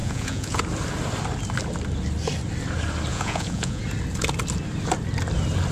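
Hands squeezing and swishing wet sand in a plastic basin of water: scattered small splashes and squelches over a steady low rumble.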